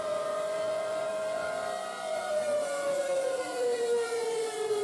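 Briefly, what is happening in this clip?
Several outdoor warning sirens (a Thunderbolt 1000B, a Federal Signal 2001-130DC, a Federal Signal Modulator 6048 and a Model 2T) sound together in a tornado-warning wail. Their overlapping tones rise slowly, hold.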